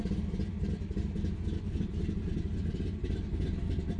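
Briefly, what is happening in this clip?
1967 Chevelle SS's 496 cubic-inch big-block V8 idling steadily, a deep, rapid, even pulsing with no revving.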